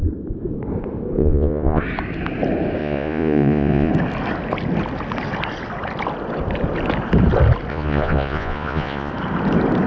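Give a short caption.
Sea water sloshing and splashing around a bodyboard in choppy surf, picked up by a camera on the board's nose.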